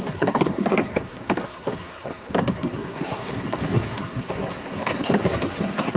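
Choppy sea water sloshing and slapping against the hull of a small boat in irregular splashes, with wind buffeting the microphone.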